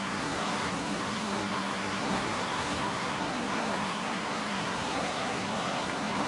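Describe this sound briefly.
Troy-Bilt TB360 push mower's single-cylinder gasoline engine running just after starting.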